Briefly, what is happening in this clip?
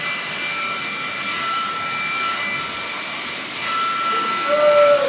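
Small handheld battery-powered fan running steadily: a faint whir of air with a thin, high motor whine that wavers on and off.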